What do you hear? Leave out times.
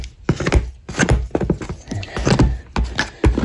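Diagonal cutters gripping and prying old staples out of a plastic ATV seat pan: an irregular series of sharp clicks and knocks, with the tool and hand scraping against the hard plastic.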